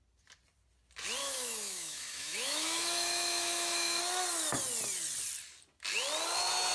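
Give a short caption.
Electric drill spinning a sisal polishing wheel against a rifle barrel in the final polishing stage.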